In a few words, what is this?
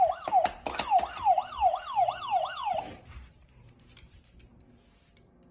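alarm button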